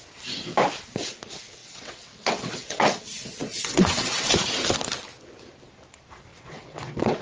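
Handling noise from a phone camera being moved and set in place: scattered knocks and clicks, a stretch of rustling about three and a half seconds in, and one sharp knock near the end.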